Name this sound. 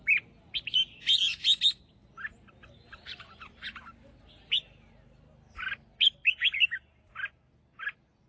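bulbul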